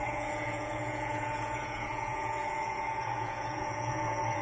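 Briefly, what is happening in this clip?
Semiral SM 45 radial drill running: a steady motor hum with a constant high whine from the spindle drive.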